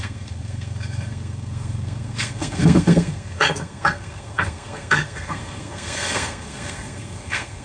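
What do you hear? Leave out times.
A steel tyre lever clinking and scraping against a steel wheel rim as an auto-rickshaw tyre's bead is levered onto the rim, in irregular sharp knocks.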